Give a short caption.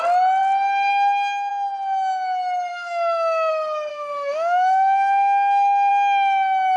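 A siren wailing in a repeating cycle.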